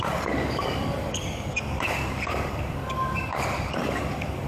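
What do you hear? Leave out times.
Badminton rally.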